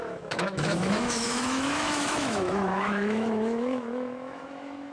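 Sports-car engine revving: the pitch climbs, dips about two and a half seconds in, then holds and fades toward the end, with a couple of sharp pops just after the start.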